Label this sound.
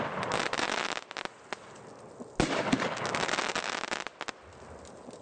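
fireworks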